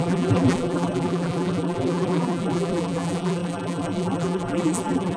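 Steady low road and engine noise inside the cabin of a moving vehicle.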